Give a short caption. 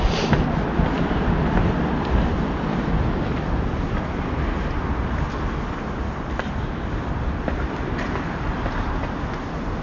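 Wind rumbling on the microphone, with a few faint scattered clicks.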